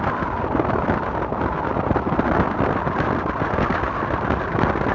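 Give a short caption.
Car driving along, heard from inside: steady road, engine and wind noise, with a faint hum under it that drifts slightly in pitch.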